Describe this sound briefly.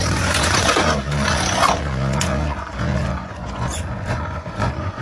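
Beyblade Burst tops launched with a string launcher into a plastic stadium.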